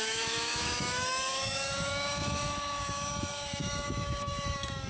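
Radio-controlled helicopter's engine running in flight, a steady pitched note that rises slightly and then drops a little near the end, with an irregular low rumble underneath.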